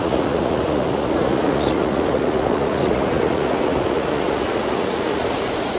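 Steady rush of ocean surf with wind, an even wash of noise that holds level throughout.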